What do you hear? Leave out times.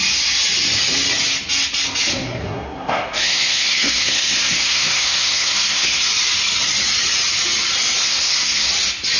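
Steady hiss of a hand-held pressure sprayer misting engine-cleaning chemical.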